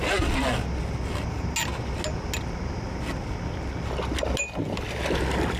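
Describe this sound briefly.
Landing net being worked over the side of a boat to land a catfish: a few sharp clicks and knocks of the net frame and handle, over a steady low rumble.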